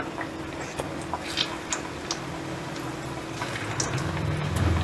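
Flattened green banana pieces (tostones) frying in a pan of hot oil on their second fry: faint, scattered crackles and pops. A low hum comes in near the end.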